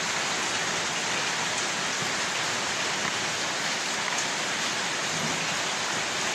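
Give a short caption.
A steady, even rushing hiss that does not change throughout.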